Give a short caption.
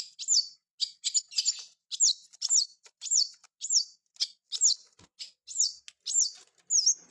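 Caged long-tailed shrike singing hard.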